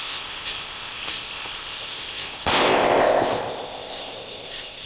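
Vektor XL firework rocket bursting in the air: one sharp bang about two and a half seconds in, its report fading away over a second or two.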